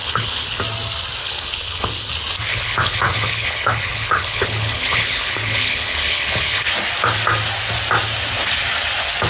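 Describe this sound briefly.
Diced onions sizzling on a flat iron griddle, with a wooden spatula knocking on it now and then.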